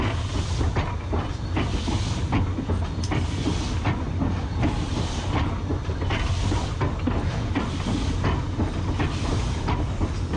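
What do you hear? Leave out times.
Steam locomotive working at a steady speed.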